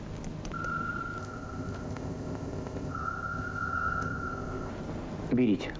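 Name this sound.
whistling tone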